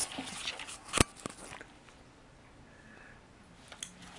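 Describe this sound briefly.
Cairn Terrier puppy scrabbling about inside a cardboard tube.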